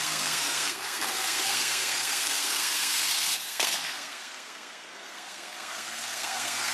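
Truck engines running loudly under a heavy rushing noise, with sharp cracks about half a second in and again about three seconds in. The noise dips about four seconds in, then builds back up.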